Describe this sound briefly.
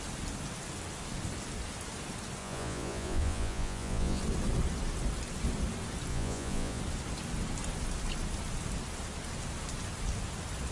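Steady rain falling, with two low rolls of thunder.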